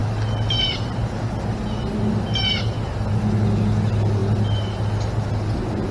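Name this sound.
animal call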